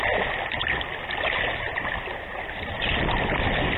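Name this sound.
kayak paddling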